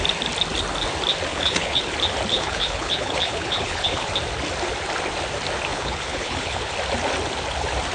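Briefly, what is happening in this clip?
Small creek water running steadily.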